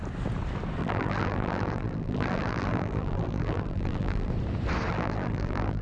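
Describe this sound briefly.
Wind buffeting the microphone of a downhill skier's camera, a continuous low rumble.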